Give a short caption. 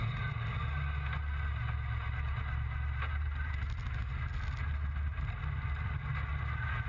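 Motorcycle engine running as the bike is ridden at modest speed, its pitch rising and falling with the throttle, over a heavy rumble of wind on the microphone.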